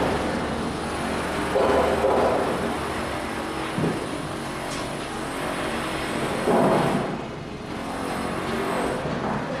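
A steady machine-like drone, the hum of a virtual factory's machinery, with a few louder swells about one and a half and six and a half seconds in.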